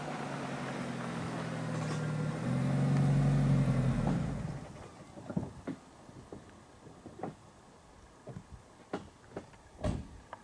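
A vehicle's engine running steadily, getting louder and dropping in pitch about two and a half seconds in, then dying away about four and a half seconds in. After that, a few scattered light clicks and knocks.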